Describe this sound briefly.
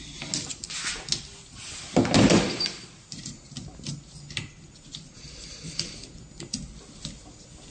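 Handling noises from a car's rear wiper blade and its packaging: a few sharp plastic knocks and clicks with lighter rustling between.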